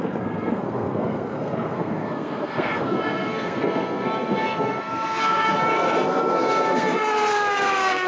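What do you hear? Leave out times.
Suzuki GSX-S1000 inline-four motorcycle engine held at high revs as the bike wheelies toward and past at high speed.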